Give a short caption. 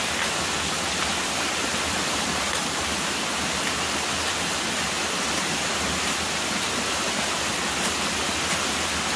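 Steady rushing noise like running water, with a few faint, irregular knocks of a machete striking a fallen tree trunk.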